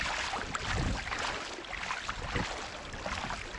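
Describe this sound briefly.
Choppy sea water splashing and sloshing around a swimmer doing front crawl.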